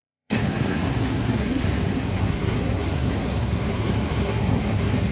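About half a second of silence, then a steady outdoor rumble and hiss that runs on without change.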